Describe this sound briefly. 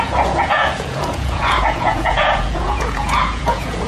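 Chickens clucking repeatedly in short, irregular runs, over a low steady rumble.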